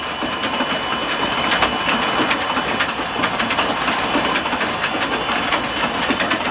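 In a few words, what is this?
aircraft engine starter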